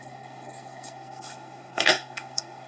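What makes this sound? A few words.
trading card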